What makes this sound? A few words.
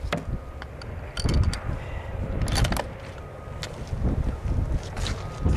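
wind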